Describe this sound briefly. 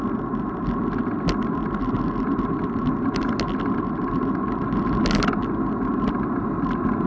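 Riding noise from a moving bicycle: a loud, steady noise with a constant tone running through it, broken by frequent short clicks and knocks.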